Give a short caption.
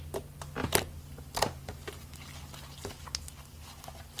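Butter slime made with Model Magic air-dry clay being poked, squeezed and stretched by hand, giving irregular sticky clicks, pops and crackles.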